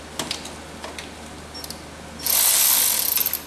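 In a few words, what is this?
cordless ratchet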